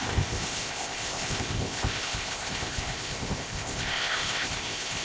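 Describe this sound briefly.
Brazing torch flame burning at the copper joints of a refrigeration compressor.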